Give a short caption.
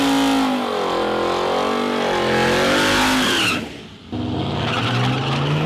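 Tuned diesel drag trucks at full throttle, their engine notes climbing and dropping with gear changes. The sound comes in several loud clips cut together, with abrupt breaks between them.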